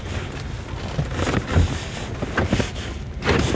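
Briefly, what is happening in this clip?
Handling noise inside a car: scattered soft knocks and rustles at uneven intervals over a low rumble.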